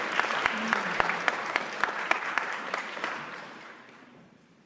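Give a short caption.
Audience applauding.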